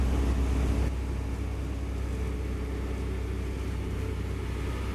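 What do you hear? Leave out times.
Heavy diesel engines of a Mitsubishi Fuso dump truck and a Sumitomo HA60C asphalt paver running at work: a steady low drone. The drone changes in level and pitch abruptly several times.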